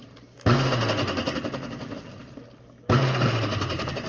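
Kitchen blender pulsed in short bursts: the motor kicks in suddenly and winds down, twice, about two and a half seconds apart.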